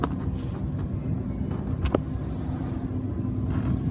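Steady low mechanical hum with a faint constant tone, broken by two short sharp clicks, one just after the start and one about halfway through.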